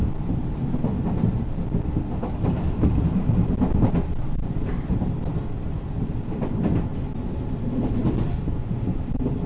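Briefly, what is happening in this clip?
Enshu Railway 1000 series electric train heard from inside the car while running at speed. The wheels rumble steadily on the rails.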